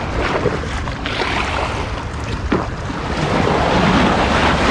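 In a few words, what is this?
wind and waves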